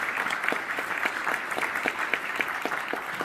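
Audience applauding, a dense run of many hands clapping at once that thins slightly toward the end.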